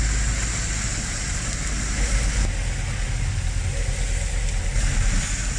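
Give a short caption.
Ham slices and beef burger patties sizzling on a flat-top griddle over a steady low rumble.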